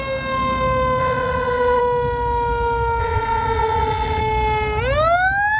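Fire engine siren wailing. It climbs sharply at the start, sinks slowly in pitch for about five seconds, then climbs again near the end.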